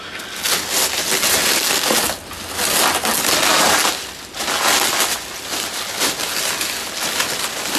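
A thin black plastic bag crinkling and rustling as it is pulled open and drawn back by hand, in irregular bursts, loudest in the first half.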